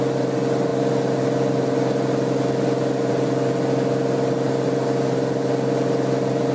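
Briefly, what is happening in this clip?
Cirrus SR20's single piston engine and propeller running with a steady drone.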